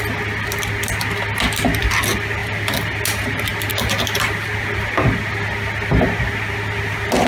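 Irregular small clicks, creaks and scrapes of a hand tool being pressed and twisted through a tank's top plate to punch cable holes, with a louder knock near the end.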